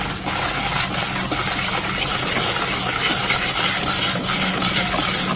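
Wire whisk stirring flour into wet pancake batter in a plastic bowl: a faint, steady soft scraping and swishing.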